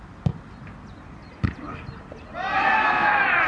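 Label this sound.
football kick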